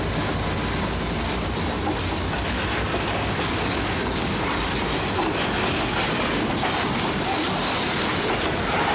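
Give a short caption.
Freight train rolling past: the cars' wheels running over the rails with a steady, thin high squeal over a continuous rumble.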